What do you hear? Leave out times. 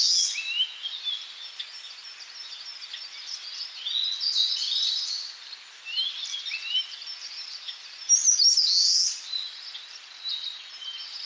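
Songbirds chirping and singing.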